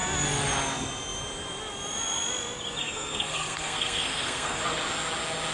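Micro electric RC helicopter with a 2627 4200 kV motor and three-blade main rotor flying overhead: a faint, thin, high whine whose pitch drifts up and down a little as it manoeuvres.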